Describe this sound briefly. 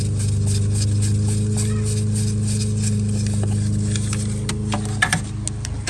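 A steady low hum runs throughout.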